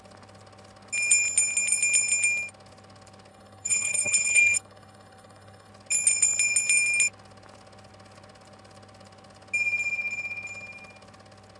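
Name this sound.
bell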